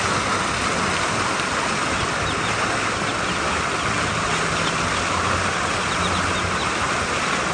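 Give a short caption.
Steady outdoor background noise with a low hum that comes and goes, like a distant motor.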